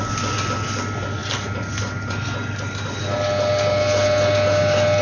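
Steady low electrical hum, joined by a higher steady whine about three seconds in, with faint scattered ticks.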